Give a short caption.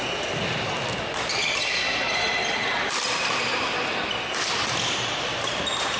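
Badminton doubles rally: racket strikes on the shuttlecock as sharp cracks at irregular intervals and sneakers squeaking on the court floor, echoing in a large gym over a murmur of voices.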